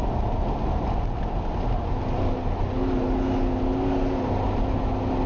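Rally car driving at speed, heard from inside the cabin: steady engine and road noise. About one and a half seconds in, a steady droning engine note sets in and holds at constant revs.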